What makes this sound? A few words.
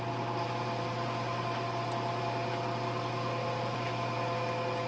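lathe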